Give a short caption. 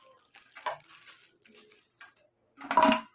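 Hard plastic water bottle parts (lid, handle and straw pieces) being handled, making several short clicks and knocks.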